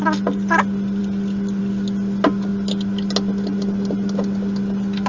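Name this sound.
screwdriver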